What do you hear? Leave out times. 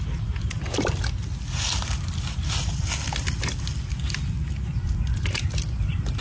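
Pieces of carrot and other vegetables dropped by hand into a large aluminium pot of water, landing with several separate plops and splashes, over a steady low rumble.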